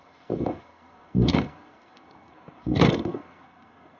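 Power saw cutting into the coop's wooden siding in three short bursts of the trigger: the blade is tilted to start a plunge cut along the marked line.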